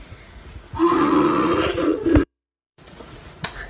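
A child's voice making a drawn-out, wordless growl lasting about a second and a half, cut off abruptly by a half-second of dead silence.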